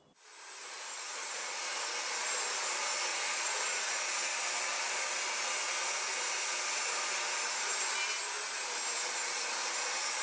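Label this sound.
table saw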